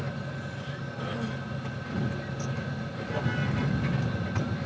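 Engine and road noise of a passenger vehicle creeping through traffic, heard from inside it. A steady low rumble, a little louder in the second half.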